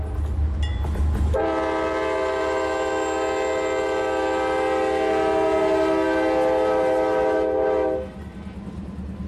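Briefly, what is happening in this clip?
CSX freight train's lead diesel locomotive sounding its multi-chime air horn in three blasts.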